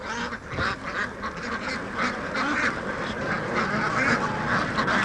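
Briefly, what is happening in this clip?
A large, crowded flock of white Pekin ducks quacking, many calls overlapping in a dense, continuous chatter.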